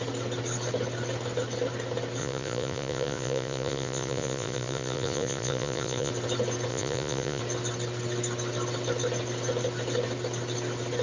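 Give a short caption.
A steady low hum of a small motor running, unchanging throughout.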